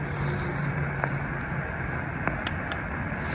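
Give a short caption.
Tecsun PL-660 shortwave receiver tuned to 27.105 MHz (CB channel 12) in AM, putting out steady band-limited static hiss through its speaker, with scattered faint clicks and crackles.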